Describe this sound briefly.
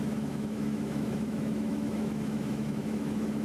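Cessna 172's piston engine and propeller running steadily in flight, a constant low drone heard from inside the cabin.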